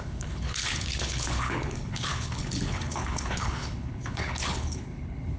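Two dogs play-wrestling on a yoga mat: metal collar tags and chain jingling in irregular bursts as they grapple, with paws scuffling.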